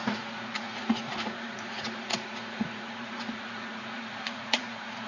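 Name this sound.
clicks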